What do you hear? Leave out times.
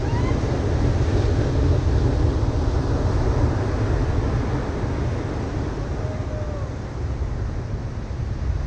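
Ocean surf breaking on a sandy beach.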